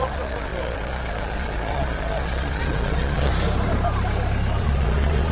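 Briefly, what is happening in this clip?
An off-road 4x4's engine running under load as the vehicle works its muddy tyres through a deep rut.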